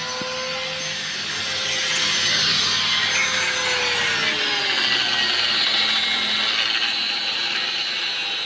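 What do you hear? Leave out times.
Electric angle grinder running at full speed and cutting into steel. The whine sags in pitch each time the disc bites.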